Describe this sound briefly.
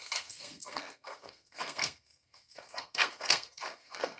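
Two dogs digging in a fabric-lined plastic dig toy: irregular bursts of scratching and rustling as paws and claws rake the fabric and plastic tray, with short pauses between bouts.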